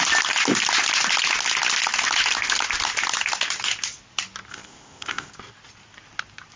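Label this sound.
audience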